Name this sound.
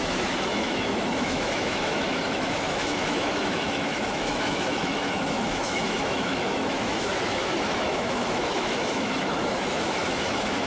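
freight train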